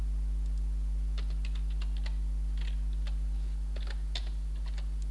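Computer keyboard typing: a scatter of keystrokes starting about a second in and running on nearly to the end. Under it is a steady low electrical hum, the loudest part of the sound.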